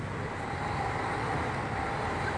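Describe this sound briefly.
Road traffic and bus engine noise heard from the open top deck of a moving sightseeing bus.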